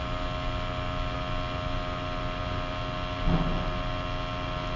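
Steady low electrical hum with several faint steady tones: room tone. A faint, brief soft sound about three and a half seconds in.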